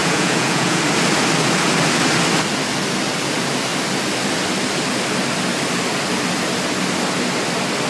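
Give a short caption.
Steady rush of falling water from the Senga Falls waterfall and its gorge stream.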